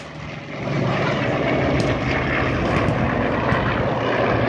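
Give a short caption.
Propeller-driven warplanes running low overhead.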